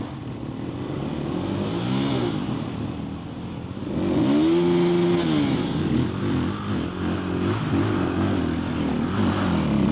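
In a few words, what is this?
dirt bike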